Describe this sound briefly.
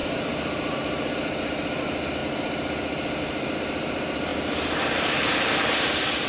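Four flame cutting torches on a CNC gantry cutting steel plate: a steady hiss of the flames and cutting jets over a machine hum.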